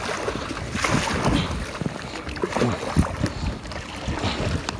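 Wind buffeting a phone's microphone in irregular low rumbles, with a few soft knocks and rubbing from the phone being handled.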